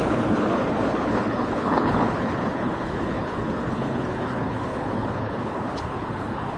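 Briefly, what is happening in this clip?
Low, steady rumble of city street traffic.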